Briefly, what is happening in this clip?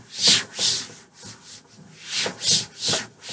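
A chalkboard being erased: the eraser rubs across the board in quick back-and-forth strokes, two runs of about four with a short pause between them.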